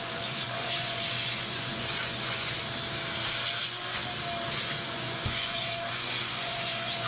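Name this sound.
vacuum cleaner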